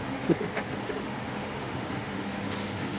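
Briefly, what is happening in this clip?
Battered cod and chips deep-frying in a pan of hot oil, sizzling and bubbling over a steady low hum.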